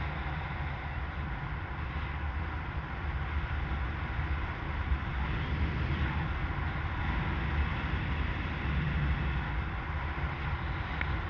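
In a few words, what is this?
wind noise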